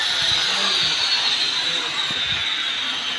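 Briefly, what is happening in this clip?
Hand-cranked open-reel measuring tape being wound in, a steady ratcheting whir.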